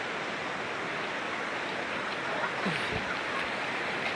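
Steady rush of flowing river water with splashing close to the microphone held at the water's surface, with a brief knock a little past two and a half seconds in. The sound cuts off suddenly just before the end.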